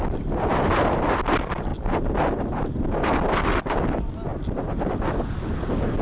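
Wind buffeting the microphone of a camera on a road bike's handlebars while riding: a loud, gusty rush.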